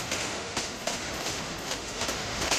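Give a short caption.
Freight train wagons rolling steadily past, with wheels clicking and clattering over the rail joints in a continuous stream of sharp clicks over a rolling rumble.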